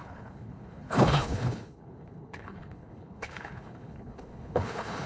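Two short whooshing swishes, the louder about a second in and another near the end, with a few faint clicks between them.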